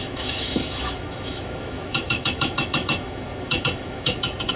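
A metal utensil clicking against a saucepan in a quick run of light taps, about seven in a second, then a few more taps near the end.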